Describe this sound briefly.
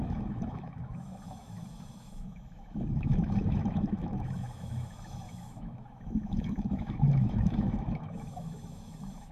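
A scuba diver breathing through a regulator underwater. Each breath is a short hiss on the inhale.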